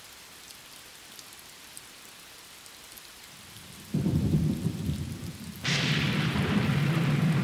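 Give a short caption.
Steady heavy rain with thunder.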